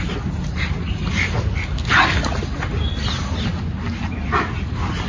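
A pack of dogs at rough play, giving a few short barks and yelps. The loudest comes about one and a half seconds in and another shortly before the end, over a steady low rumble.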